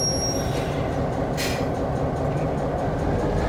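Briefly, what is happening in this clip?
Freight train rolling slowly behind an EMD series 661 diesel-electric locomotive.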